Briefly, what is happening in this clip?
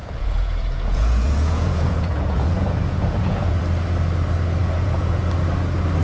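Case crawler dozer's diesel engine running hard as the blade pushes dirt and brush.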